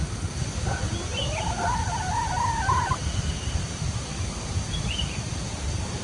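A faint junglefowl rooster crow, about two seconds long and starting about half a second in, over a steady low rumble. A couple of faint short chirps from small birds are also heard.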